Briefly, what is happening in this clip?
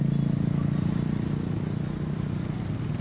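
City street traffic made mostly of motor scooters and motorbikes.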